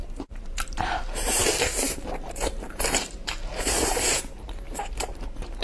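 Noodles in black bean sauce being slurped off chopsticks in several loud, airy pulls, with wet chewing and mouth clicks between them.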